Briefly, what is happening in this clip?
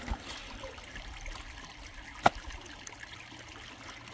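Water trickling steadily.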